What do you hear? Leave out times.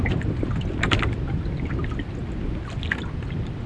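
Small wooden outrigger canoe at sea.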